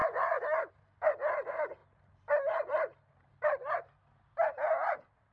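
Large adult dog barking at a protection-training helper in quick clusters of two or three barks, about one cluster a second, with short pauses between.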